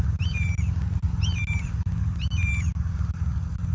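A bird calls three times, about a second apart, each call short and high-pitched, over a steady low rumble.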